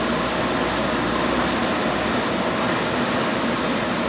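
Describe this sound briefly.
JCB 3DX backhoe loader's diesel engine running steadily while the backhoe arm digs and lifts soil.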